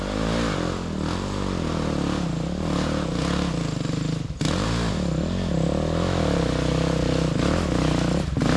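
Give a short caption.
Kawasaki KX450 dirt bikes' four-stroke single-cylinder engines revving up and down as the bikes ride over dirt, with some clatter.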